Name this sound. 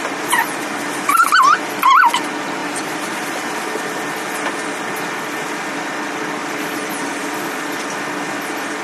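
animal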